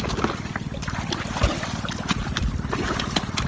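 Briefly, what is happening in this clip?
Giant snakeheads splashing and thrashing at the water surface of a net cage as they take small fish tipped in as feed, a dense, constant churning of splashes.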